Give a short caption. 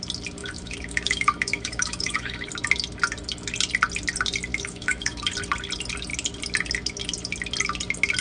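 Aquarium filter water trickling and dripping into a turtle tank in a constant, irregular patter. A steady low hum runs underneath.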